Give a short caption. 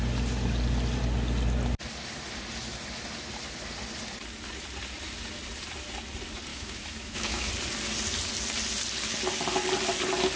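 Marinated LA galbi beef short ribs sizzling as they fry in a hot pan, a steady crackling hiss.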